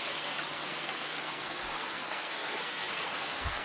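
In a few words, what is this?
creek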